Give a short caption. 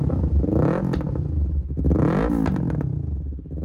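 Yamaha R3's parallel-twin engine revved through a hand-held stainless-steel Akrapovič slip-on muffler: three short throttle blips.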